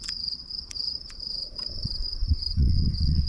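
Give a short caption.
Crickets chirping in a steady, fast, even pulse throughout.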